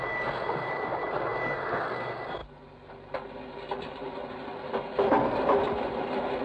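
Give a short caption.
Musique concrète built from recorded railway sounds.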